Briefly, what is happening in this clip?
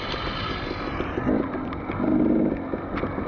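Off-road dirt bike engine running hard over rough trail.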